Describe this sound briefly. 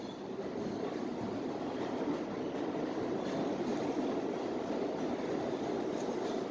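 R32 subway train pulling out of a station and passing close by, a steady loud rumble of wheels on rail with occasional clicks.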